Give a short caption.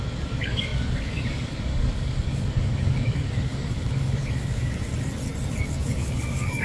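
Birds chirping now and then, including a few short calls that sweep sharply up in pitch, over a steady low rumble.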